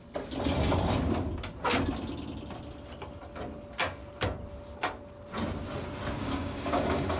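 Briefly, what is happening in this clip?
Metal file-cabinet drawers sliding on their runners, with scraping and rumbling runs and several sharp metallic clanks and knocks.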